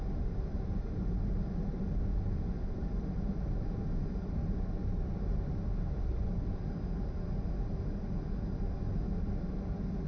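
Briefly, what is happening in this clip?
Steady cockpit noise of a twin-engine jet airliner taxiing: a low engine and air-conditioning rumble that holds even throughout.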